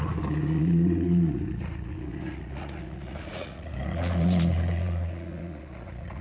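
Jeep rock crawler's engine running under load as it climbs over boulders, swelling twice as the throttle is worked. A few sharp knocks come near the middle.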